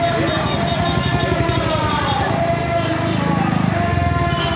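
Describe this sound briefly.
A motorcade of cars and motorbikes passing, with sirens wailing over the engines and voices of onlookers.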